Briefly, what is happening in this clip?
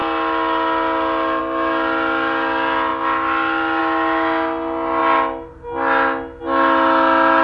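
1967 SL3LR three-chime locomotive air horn sounding a steady, loud chord in a series of blasts.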